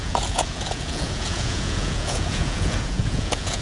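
Steady low rumble of wind on the microphone. A few light clicks and rustles come from a plastic cup, a rock and a plastic bag being handled in a hole dug in sand, several in the first second and a couple more near the end.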